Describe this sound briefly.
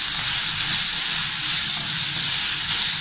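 Chopped onions sizzling steadily as they sauté in hot oil in a nonstick pan while being stirred.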